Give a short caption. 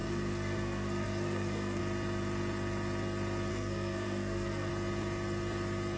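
Steady electrical mains hum with a stack of overtones over a light static hiss, at the same level throughout, with a few faint ticks; no osprey calls stand out.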